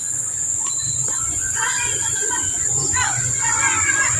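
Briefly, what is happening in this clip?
Outdoor garden ambience: scattered bird chirps over a steady high-pitched insect drone, with a low background rumble.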